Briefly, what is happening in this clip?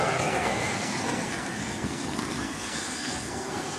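F-35C fighter's F135 jet engine approaching and landing.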